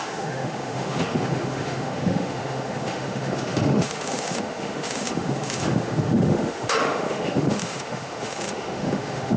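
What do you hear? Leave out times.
Stick (arc) welding on steel plate: the electrode arc crackles and spits, with scattered sharp metallic knocks throughout.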